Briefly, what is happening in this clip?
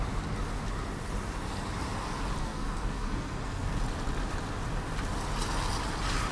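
Road noise from a moving car.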